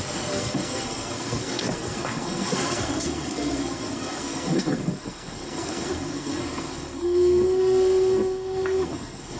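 Car cabin noise while driving slowly, with scattered knocks and clicks, and a horn held in one steady tone for nearly two seconds about three-quarters of the way through.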